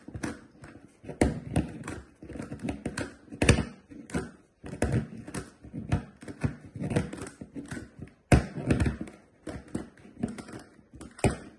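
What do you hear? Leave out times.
GAN Megaminx being turned one-handed while it rests on a wooden table: a fast, irregular run of plastic clicks and clacks as the faces turn, with louder knocks now and then.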